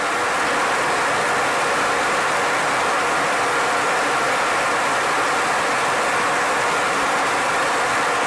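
Steady drone of jet aircraft in flight, a constant rushing noise with faint steady engine tones in it.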